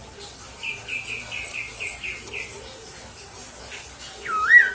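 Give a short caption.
Poksay mandarin (chestnut-capped laughingthrush) singing.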